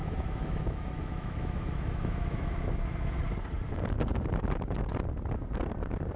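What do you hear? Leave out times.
Cruiser motorcycle engine running steadily at road speed.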